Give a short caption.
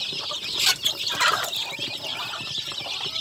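A brood of young chicks peeping nonstop.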